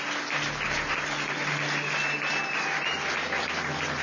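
Concert audience applauding steadily, a dense even clapping, with a brief high whistle about two seconds in.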